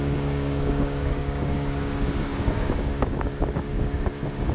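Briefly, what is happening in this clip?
Small boat's engine running steadily under way, with a few brief knocks.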